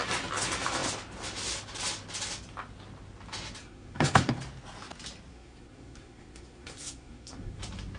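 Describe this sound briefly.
Plastic takeaway containers and sauce cups being handled and set down on a foil-covered table.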